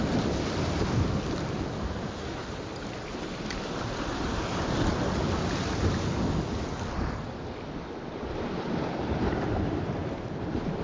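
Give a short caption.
Sea waves breaking and washing over shore rocks just below, swelling and ebbing in several surges.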